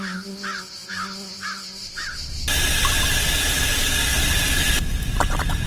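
A crow caws five times, about two caws a second, over a low steady hum. About two and a half seconds in, a loud steady steam hiss cuts in, and near the end it drops to a quieter hiss with scattered clicks.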